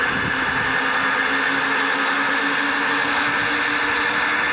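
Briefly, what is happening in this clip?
Gauge 1 model Class 66 diesel locomotive's onboard sound system, playing a steady diesel engine running sound through a small loudspeaker.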